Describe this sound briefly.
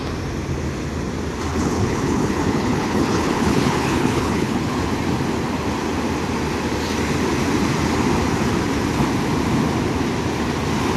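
Sea surf: waves breaking and washing up the beach in a continuous wash that swells and eases in surges.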